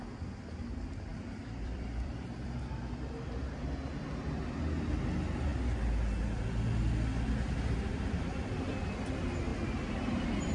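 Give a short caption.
Street traffic with a motor vehicle passing close.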